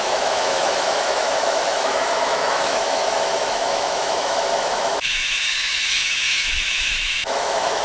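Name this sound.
hair dryer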